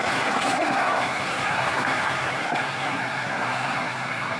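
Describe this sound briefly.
Liebherr wheeled excavator's engine running steadily while its grab crushes and drags a pile of splintered wood and roofing debris, with repeated cracking and clattering.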